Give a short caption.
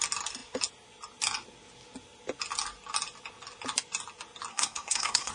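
K'nex ball machine running: plastic balls and parts clicking and clattering irregularly along the tracks and lifts.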